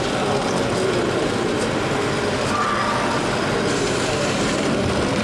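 Steady background din of a busy indoor exhibition hall, with indistinct voices of visitors talking.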